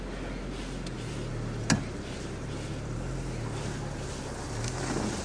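Car engine running under a hood-mounted camera: a steady low drone whose pitch steps up and down a little as the car drives. One sharp click about two seconds in.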